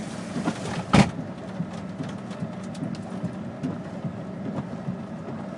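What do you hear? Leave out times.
Heavy rain and hail drumming on a car's roof and windshield, heard from inside the cabin as a dense, steady patter of small hits.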